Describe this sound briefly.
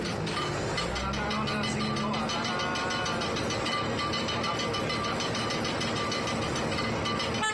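Ship's cargo crane running as it hoists and swings a sling load of tyres: a steady machine drone whose low note repeatedly drops and rises again as the crane is worked, under a constant high whine.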